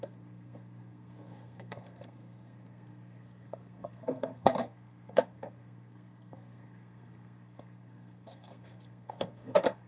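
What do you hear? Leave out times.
Small plastic drawer unit knocking and clattering as a cat noses and paws at it, trying to get the drawer open without pulling it: scattered sharp knocks.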